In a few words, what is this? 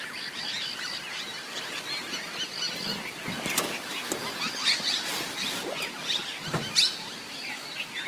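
birds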